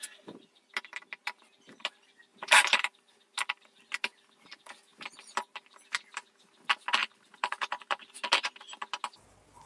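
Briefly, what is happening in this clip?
A screwdriver working screws out of the back of an LED ceiling panel: irregular small metallic clicks, clinks and scrapes, in short clusters with pauses between them.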